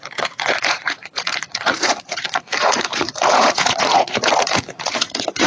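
Foil wrapper of a 2018-19 Upper Deck Black Diamond hockey card pack being torn and peeled open by hand: a dense, irregular run of crinkling crackles.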